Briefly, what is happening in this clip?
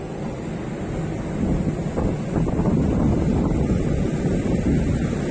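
Wind buffeting the microphone over the low rumble of a passenger train, heard from a coach window. The loudness swells and falls.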